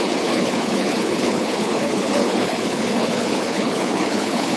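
Steady running noise inside a moving Kochi Metro train car, even and unbroken, with most of its weight in the low to middle pitches.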